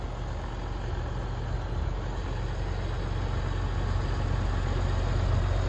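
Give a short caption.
2009 John Deere 750J crawler dozer's diesel engine running at a low, steady speed, a low hum that slowly grows louder.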